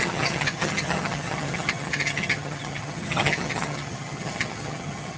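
Car cabin noise on a dirt road: a steady low road rumble with repeated rattles and knocks from the car's body and interior. It fades out at the very end.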